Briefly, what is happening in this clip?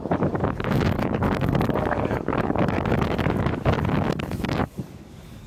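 Car drifting on a snow-covered frozen lake: the engine is worked hard under a loud, rough rush of wind and snow noise.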